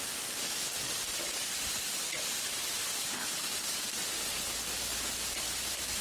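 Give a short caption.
Raw chicken thighs sizzling skin side down on the hot grate of a Weber charcoal kettle grill over ashed-over coals: a steady hiss with scattered sharp pops.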